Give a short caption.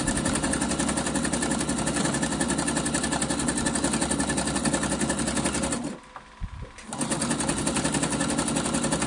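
Electric sewing machine stitching at a fast, even pace, zigzag-sewing coils of fabric-wrapped cord together into a basket.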